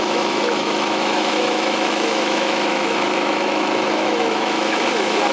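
Small engine on a fishing boat running steadily at constant speed, an even drone.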